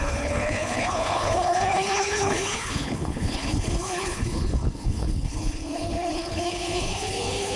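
Small two-stroke nitro engines of a Traxxas T-Maxx and a Traxxas Revo RC monster truck racing: a high engine whine that climbs in pitch under throttle, drops off about two and a half seconds in and again near the end, and climbs again in between.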